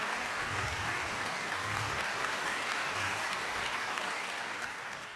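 Concert hall audience applauding, the clapping dying away near the end.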